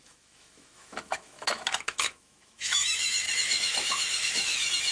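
A few clicks and knocks, then about three seconds in a battery-powered electric toothbrush switches on and buzzes steadily and high-pitched as it scrubs a toilet bowl.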